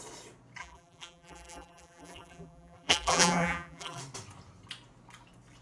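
Eating sounds: a soft slurp of soup from a spoon and light clicks of chopsticks and spoon on dishes. About two and a half seconds in comes a loud cough in two quick bursts, set off by the hot green chili in the stew.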